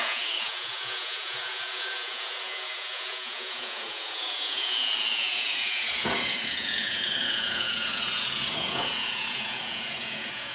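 Power-driven wire brush scrubbing a fresh weld on a steel bell made from a CO2 cylinder, cleaning off weld scale and spatter. It sets in abruptly with a loud, harsh hiss, and a whine falls slowly in pitch in the second half, with two brief knocks.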